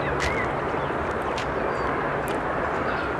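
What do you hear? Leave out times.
Woodland ambience.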